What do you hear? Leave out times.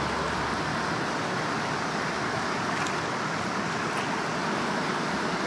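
Steady rush of a fast, rocky river riffle on the Upper Sacramento River, an even roar of water with no break.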